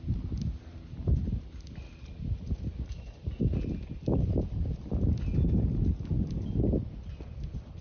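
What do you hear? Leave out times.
A ridden horse's hoofbeats on arena sand at a trot.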